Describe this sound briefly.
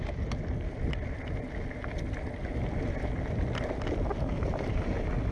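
Mountain bike descending a loose dirt and gravel trail: knobby tyres rolling and crunching over stones, with a constant rattle of small clicks from the bike, over a low rumble of wind on the microphone.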